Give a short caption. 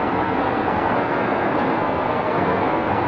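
Rockwell B-1B Lancer's four afterburning turbofan engines at takeoff power with afterburners lit: a loud, steady jet noise as the bomber makes its takeoff roll.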